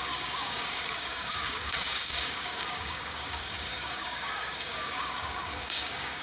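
Outdoor ambience in dry woodland: a steady hiss with faint chirps. Sharp crackling clicks come about one and a half seconds in, and a louder single click comes near the end.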